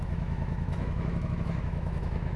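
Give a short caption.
Motorcycle engines running steadily at low speed, with clatter from the bikes rolling over ice chunks and through puddles.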